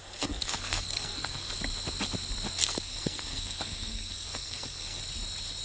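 Footsteps of a person running over grass and dirt: a string of irregular soft impacts, with a faint steady high-pitched whine behind them.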